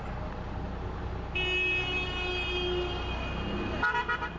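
A vehicle horn sounds for about a second and a half, then gives four or five short quick beeps near the end. Underneath is the steady low drone of a Mercedes-Benz O-500M bus engine running through a holed exhaust.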